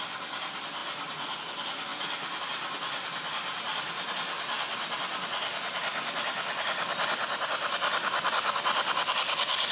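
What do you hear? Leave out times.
Märklin H0 model train running on sectional track: a steady rattle and hum of its wheels and motor.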